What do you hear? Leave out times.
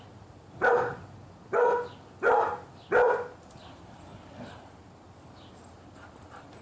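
A dog barking.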